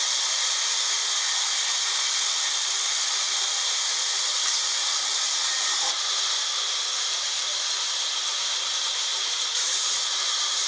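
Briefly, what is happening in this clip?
Sawmill band saw ripping a teak plank lengthwise: a steady high hiss of the blade cutting through the wood over a constant machine hum.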